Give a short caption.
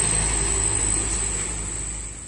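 Diesel truck engines and road noise: a box truck passing close by.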